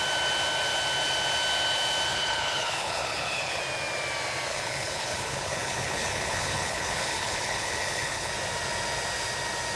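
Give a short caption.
Rolls-Royce Spey turbofan engines of a Hawker Siddeley Nimrod running on a static ground run: a steady rushing exhaust noise under a high whine.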